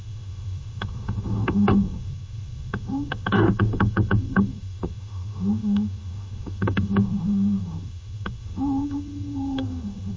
Lukniai, Lithuania, rubbing trees
contact microphones on a branch of tree rubing to other tree in a wind
12 April, 15:35